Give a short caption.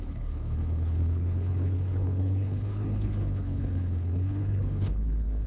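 Polaris RZR side-by-side's engine running loud in the open cab while rock crawling, its revs rising and falling in slow swells as the throttle is worked over the rocks.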